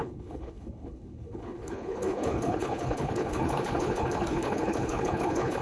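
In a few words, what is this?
sewing machine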